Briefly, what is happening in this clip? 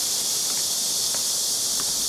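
Dense insect chorus.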